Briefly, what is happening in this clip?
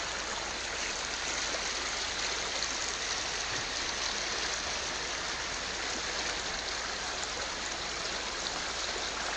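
Shallow stream rushing over rocks, a steady rush of water.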